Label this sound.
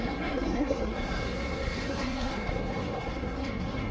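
freight train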